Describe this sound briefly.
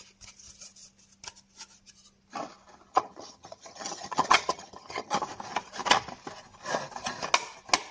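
Parts of a drink-can holder being handled and fitted together: scattered light clicks, taps and rubbing.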